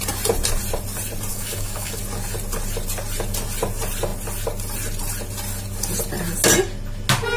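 Steel slotted spoon stirring thick atta halwa in a non-stick kadhai: soft, irregular scraping and small clicks of the spoon against the pan, with one sharp clank near the end.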